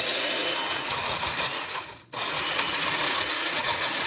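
Magic Bullet Mini blender running on whole frozen strawberries without liquid, the blade clattering and grinding against the frozen chunks. The frozen fruit catches on the blade rather than blending smoothly. It cuts out briefly about two seconds in and starts again as the cup is pressed down once more.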